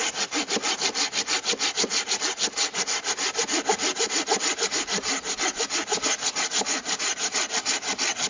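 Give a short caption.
Hand saw cutting through a dead, dry log with fast, steady back-and-forth strokes.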